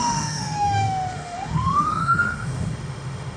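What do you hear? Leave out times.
Emergency vehicle siren sounding a slow wail: each cycle rises quickly.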